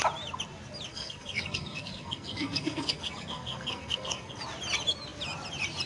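Chicks peeping continuously: many short, high cheeps, some rising and some falling, overlapping from several birds. A few low clucks from the mother hen come about halfway through.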